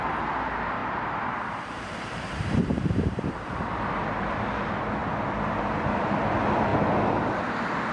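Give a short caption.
Road traffic going by: a continuous wash of tyre and engine noise that rises and falls as vehicles pass.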